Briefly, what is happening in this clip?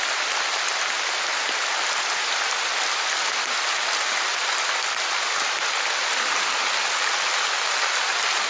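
Heavy rain falling on a stream's surface: a steady, dense hiss with the odd sharper drop ticking through.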